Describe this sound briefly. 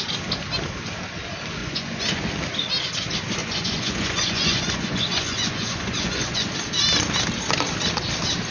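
Zebra finches fluttering about a wire cage, wings flapping again and again, with many short, high calls scattered throughout.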